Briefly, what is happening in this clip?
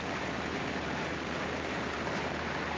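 Indian Railways diesel locomotive engine running steadily at idle close by, a constant low hum under a loud even rumble.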